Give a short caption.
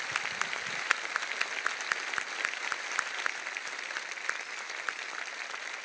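A large crowd applauding, with individual nearby hand claps standing out sharply over the general clapping.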